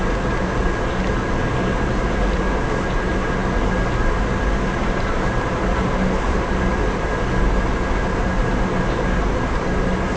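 Steady low rumbling background noise with a faint high-pitched whine running through it.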